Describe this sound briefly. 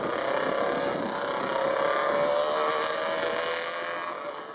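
ATV engine running with a steady tone that climbs slowly in pitch.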